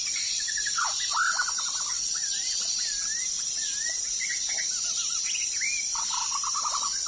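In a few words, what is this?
bird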